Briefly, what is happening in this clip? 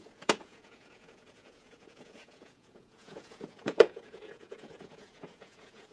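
Work on an old metal toolbox: scattered sharp clicks and knocks, a few of them louder, with faint rubbing and scraping between.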